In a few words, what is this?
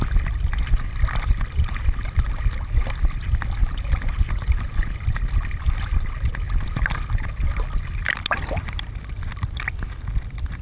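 dog swimming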